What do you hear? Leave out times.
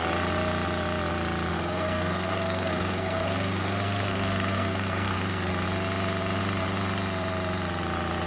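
Two-stroke Husqvarna chainsaw started with a few short pulls on the starter cord.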